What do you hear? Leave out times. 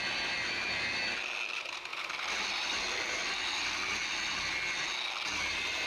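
DeWalt rotary polisher with a wool pad running at a low speed of about 600 RPM while buffing polish into car paint: a steady electric-motor whine with a low hum underneath.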